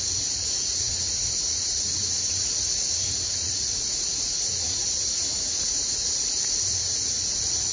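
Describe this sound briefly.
Steady, unbroken high-pitched chirring of insects such as crickets or cicadas.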